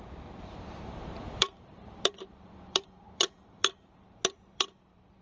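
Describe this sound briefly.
A string of sharp metal-on-metal taps and clicks from the exposed crankshaft and connecting rods of a 3.1L V6 engine block as the parts are worked loose by hand.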